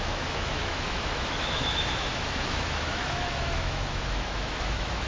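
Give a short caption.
Road traffic heard from a moving car on a wet road: a steady low road rumble.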